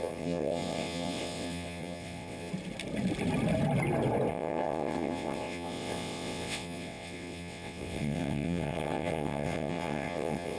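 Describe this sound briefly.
Scuba diver breathing through a regulator underwater.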